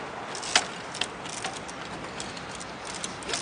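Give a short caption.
Trials bicycle hopping between rocks: sharp knocks and clicks as the tyres land on stone.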